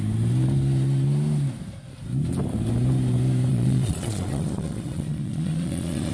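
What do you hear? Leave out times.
Jeep engine revving under load as it crawls up a rocky ledge with a line pulling from the front.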